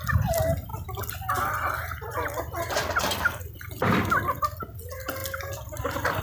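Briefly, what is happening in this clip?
A flock of free-range hens clucking in short, scattered calls.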